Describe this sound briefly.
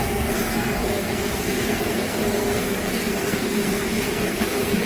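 A puri deep-frying in hot oil in a kadai, a steady sizzle as a wire-mesh skimmer presses and turns it, with a faint low hum underneath.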